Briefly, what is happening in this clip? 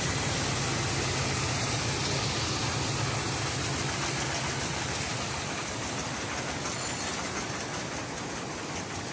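Diesel engine running a wood-crushing sawdust machine: a steady engine drone with the noisy rush of the crusher grinding wood into sawdust.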